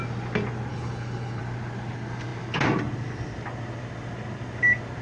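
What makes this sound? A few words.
microwave oven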